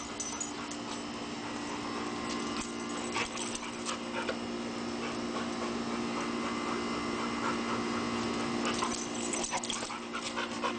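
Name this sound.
dog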